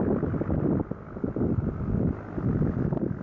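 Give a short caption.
Wind buffeting the microphone in uneven gusts.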